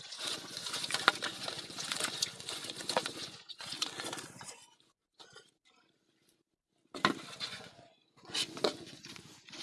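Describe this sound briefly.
Wet mud squelching and crackling as hands dig into a muddy hole. After a near-silent pause, wet knocks and splashing as muddy fish are handled in a metal basin.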